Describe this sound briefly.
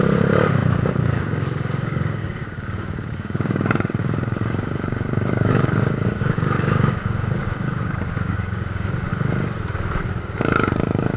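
Dirt bike engine running at low, varying throttle along a trail.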